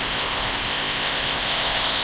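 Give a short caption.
Small waterfall tumbling down rocks, a steady, hissing rush of water.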